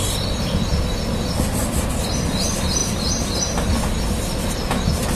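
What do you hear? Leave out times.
Steady low background hum with a small bird chirping in three short runs of quick repeated high notes, and faint strokes of a marker on a whiteboard.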